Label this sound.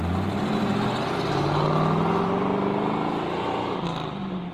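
car engine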